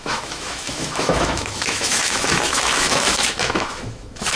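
A folded sheet of paper being unfolded and opened out, with irregular crinkling and rustling that begins with a sharp crackle.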